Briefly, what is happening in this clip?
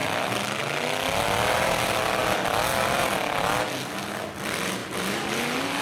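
Several demolition-derby truck engines revving hard, their pitch rising and falling again and again as the trucks accelerate and ram, with a few sharp knocks among them.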